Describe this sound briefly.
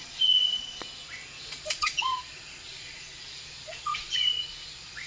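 Forest birds singing.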